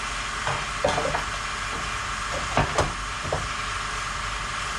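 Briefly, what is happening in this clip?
Short knocks and clanks of sheet-metal bodywork on a rusted truck rocker panel, coming in small groups.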